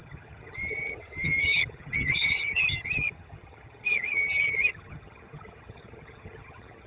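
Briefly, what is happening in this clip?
Peregrine falcon nestlings giving food-begging calls during a feeding.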